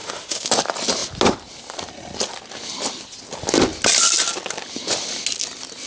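A small axe striking a hazel log on a chopping block: several sharp knocks, the loudest under one and a half seconds in and about three and a half seconds in, the latter followed by a brief rattle. The little axe is not splitting the hazel.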